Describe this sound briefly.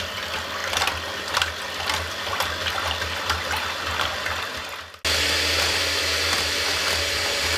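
Electric hand mixer running, its beaters whipping cream in a glass bowl.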